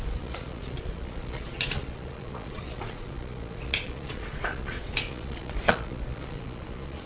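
Stiff chromium Panini Prizm trading cards being flipped through and slid against each other in the hands, giving several faint, short clicks spread across the stretch over a quiet room background.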